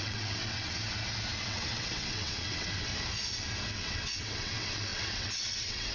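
Freight train cars (loaded ethanol tank cars, then a covered hopper) rolling past close by: a steady rumble of steel wheels on rail, with a few brief high hisses from the wheels. The covered hopper passing near the end is the last car of the train.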